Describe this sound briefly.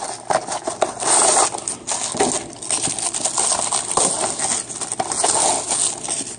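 Small model-car packaging being torn open and crinkled by hand.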